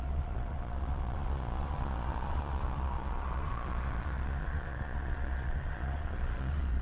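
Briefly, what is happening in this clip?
Heavy wind rumble on the microphone from riding at speed, with the thin whine of a 72-volt electric bike's motor rising in pitch as it accelerates in its highest power mode.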